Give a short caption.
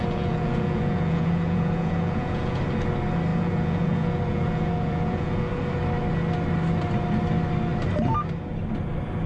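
John Deere 8320R tractor's six-cylinder diesel engine running steadily under load while pulling a disk: a constant drone with several steady tones.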